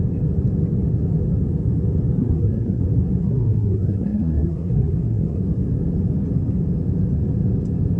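Steady cabin noise of a jet airliner in cruise: an even, low rumble of engines and airflow heard inside the cabin, without change.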